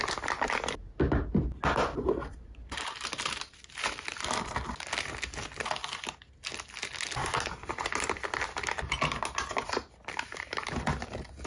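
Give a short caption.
Plastic parts bags crinkling and small metal engine-kit parts clinking against each other and a plastic compartment box as they are handled and lifted out, in irregular bursts with a few brief silent gaps.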